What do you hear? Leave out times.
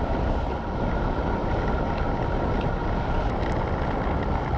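Wind buffeting a handlebar-mounted camera's microphone, with the rumble of bicycle tyres on asphalt, as a cyclocross bike is ridden at speed.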